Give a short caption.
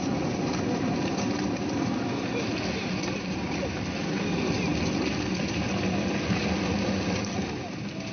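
Hard plastic toy boat hull scraping and rumbling over asphalt as it is towed along by a strap, a steady loud grinding noise.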